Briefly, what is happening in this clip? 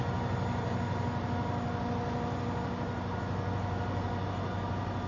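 Reading & Northern GP39RN 2,500 hp diesel locomotive running, a steady deep engine rumble with several whining tones above it that drift slowly in pitch.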